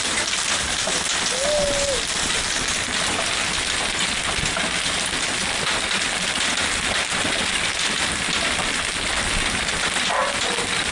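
Hailstorm: hailstones and heavy rain pelting a paved driveway and lawn. A dense, steady hiss with many sharp ticks of stones striking the ground.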